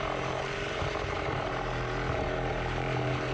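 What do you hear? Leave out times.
DeWalt 20V cordless reciprocating saw running under load, its Diablo carbide-tipped demolition blade cutting through a deck board studded with screws. The steady motor-and-blade note holds throughout.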